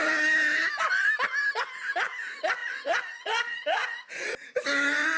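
A person laughing hard in a rapid string of short "ha"s that fall in pitch, about two a second, then a longer drawn-out laugh near the end.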